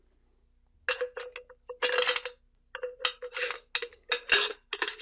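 Stock Dillon powder bar being slid in and out of a Dillon 550B powder measure by hand: a series of metallic clicks, clinks and short scrapes with a slight ring, starting about half a second in, as the bar's fit in the measure is felt out.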